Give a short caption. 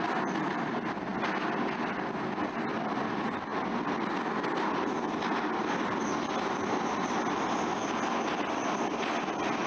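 Saint Petersburg Metro train running through the tunnel, heard from inside the car: a loud, steady noise of wheels on rails.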